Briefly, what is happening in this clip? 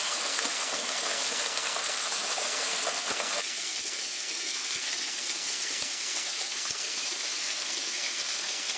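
Water rushing steadily down a small travertine waterfall.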